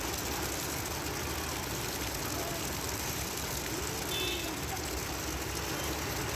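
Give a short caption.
Street traffic in the rain: a steady wash of noise from vehicles and the wet road.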